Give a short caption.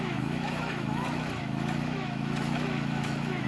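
Zero-turn riding mower's engine running steadily as the mower drives across the lawn.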